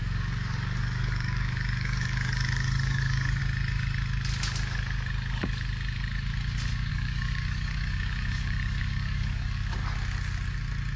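A motor engine running at a steady low hum, with a single sharp click about five and a half seconds in.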